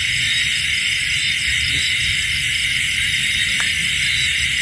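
Steady night chorus of insects such as crickets, a dense high-pitched trilling with faster pulsing higher up. A low rumble sits underneath.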